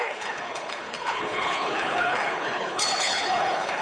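Spectators' voices shouting around a boxing ring, and about three seconds in a short bright metallic ring: the bell ending the round.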